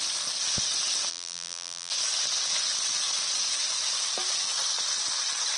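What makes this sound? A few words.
frying fish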